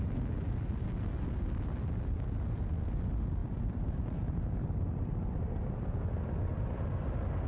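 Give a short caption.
Saturn V rocket at liftoff.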